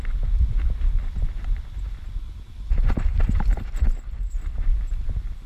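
A body-mounted camera on a running dog jostles with each stride, over a steady low rumble of wind and handling noise. About halfway through comes a quick string of thumps and rattles from paws striking dirt and dry leaves.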